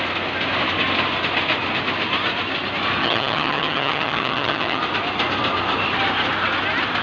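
Fairground din: a steady mechanical drone with rattling from a running metal swing ride, mixed with the voices of the crowd.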